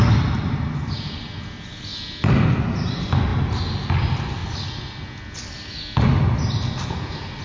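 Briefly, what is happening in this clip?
Basketball dribbled on a concrete floor in a large, echoing hall.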